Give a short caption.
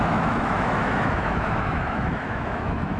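Car traffic passing through an intersection, mostly tyre noise on concrete pavement.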